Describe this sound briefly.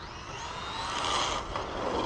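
Traxxas Maxx RC truck's electric motor whining, rising in pitch as it accelerates and getting louder as it drives on the street.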